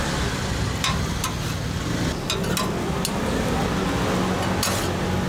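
Vegetable egg rolls pan-frying on a flat griddle: a steady sizzle, with sharp metallic clinks every second or so and a low steady hum underneath.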